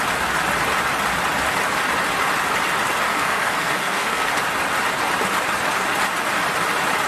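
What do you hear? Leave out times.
Steady rain falling.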